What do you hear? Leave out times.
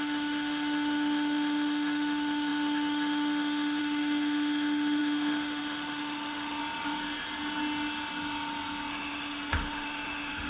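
Cop Rose window-cleaning robot's suction fan motor running with a steady whine as it crawls across the glass, with a few short knocks as it moves.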